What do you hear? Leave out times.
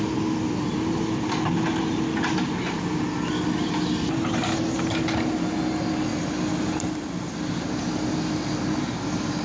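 JCB 3DX backhoe loader's diesel engine running steadily under hydraulic load while the rear bucket digs a trench, with occasional sharp knocks and scrapes of the bucket in the soil.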